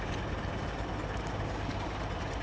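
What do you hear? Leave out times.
Car ferry's engine running with a steady low drone.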